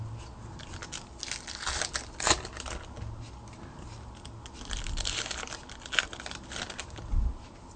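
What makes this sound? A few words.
card pack wrapper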